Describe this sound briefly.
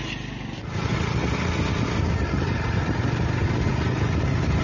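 Motorcycle engine running as the bike rides away.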